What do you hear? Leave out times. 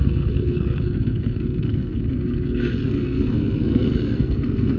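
Motorcycle engine running while riding, with heavy wind rumble on the arm-mounted camera's microphone.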